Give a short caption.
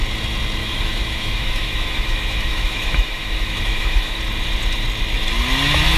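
Ultralight aircraft engine and propeller at close range.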